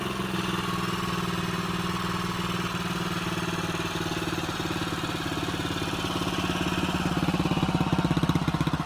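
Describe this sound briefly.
1964 Honda CT200's small air-cooled single-cylinder four-stroke engine, warm after a test ride, running at idle.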